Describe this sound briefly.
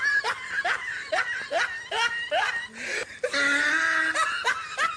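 Loud human laughter in a fast run of short bursts.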